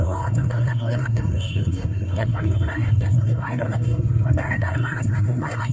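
A woman speaking continuously over a steady low rumble.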